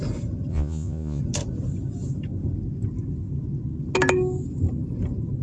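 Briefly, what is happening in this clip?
Car cabin road noise as the car pulls away from a stop and gathers speed.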